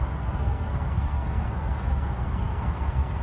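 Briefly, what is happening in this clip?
Steady low rumble of road, tyre and wind noise from a car moving at speed.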